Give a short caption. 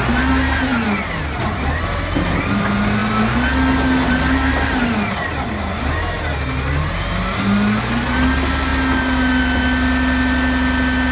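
Heil front-loader garbage truck's diesel engine revving up and down again and again as the hydraulic arms lift a container.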